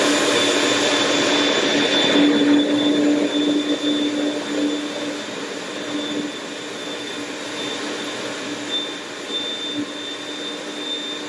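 Kenwood food processor motor running steadily as it blends a chunky herb sauce, a held whine over a churning hum. It grows somewhat quieter about three and a half seconds in.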